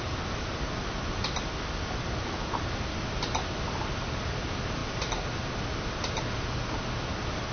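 Computer mouse clicking in quick pairs, five times over a few seconds, over a faint steady hiss.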